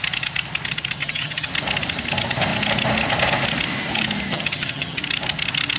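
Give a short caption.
Fletcher FU24-950 agricultural plane's piston engine and propeller idling with a choppy sound.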